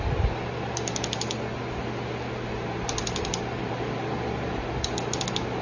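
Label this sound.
ratchet wrench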